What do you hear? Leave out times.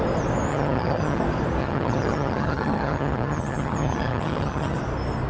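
City street traffic noise.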